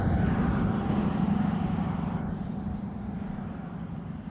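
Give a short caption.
A car passing on the highway.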